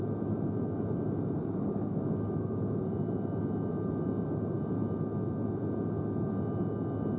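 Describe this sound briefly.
Inside the cabin of a Bombardier CRJ900 climbing after takeoff: a steady roar of engine and airflow noise from its twin rear-mounted GE CF34 turbofans, with a couple of thin, steady whining tones above the roar.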